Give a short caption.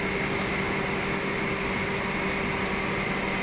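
Machinery running steadily, with a low hum and a faint high whine.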